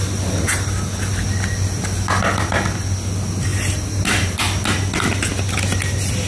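Small plastic clicks and taps as a toy makeup compact is handled and its hinged mirror lid flipped open, in two quick clusters about 2.5 and 4.5 seconds in, over a faint steady low hum.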